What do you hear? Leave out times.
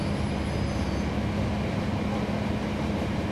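Cummins ISL9 inline-six diesel engine of a NABI 40-SFW transit bus, heard from on board, running with a steady drone as the bus moves.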